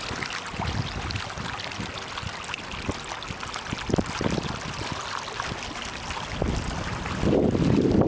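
Choppy water splashing and lapping against the hull of a Sea Eagle Paddleski, with wind buffeting the microphone. A few sharper slaps of water come near the middle, and the wind rumble grows louder near the end.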